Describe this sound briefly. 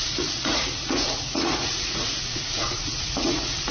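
Sliced onions and bell peppers sizzling as they stir-fry in a non-stick wok, with a wooden spatula tossing and scraping them in irregular strokes over the steady sizzle.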